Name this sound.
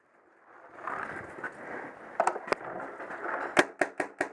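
paintball marker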